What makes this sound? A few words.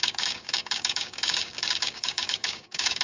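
typewriter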